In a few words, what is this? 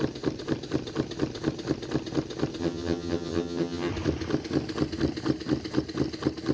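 model steam engine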